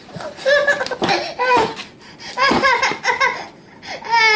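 A toddler crying in a meltdown: short choppy sobbing cries, then one long wail that falls in pitch near the end.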